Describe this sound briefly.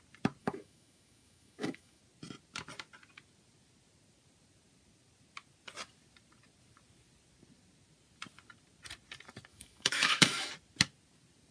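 Hands handling a CD in its plastic jewel case: scattered clicks and snaps of the case and short scrapes and rustles of the paper inserts.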